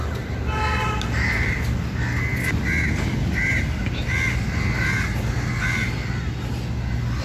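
A crow cawing over and over, about seven caws a little under a second apart, starting about one and a half seconds in, over a steady low rumble.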